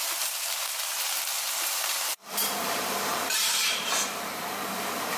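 Diced potatoes sizzling in hot oil in a frying pan, with a slotted metal spatula stirring and scooping them. The sizzle cuts out abruptly for a moment about two and a half seconds in, then carries on, with a few louder scrapes and scoops of the spatula a second or so later.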